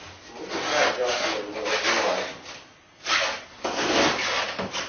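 Skateboard wheels rolling across a hardwood floor, in stretches with a short break about three seconds in.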